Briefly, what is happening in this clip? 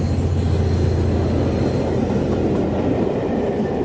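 Diesel-hauled passenger train with a locomotive at each end passing close by at speed.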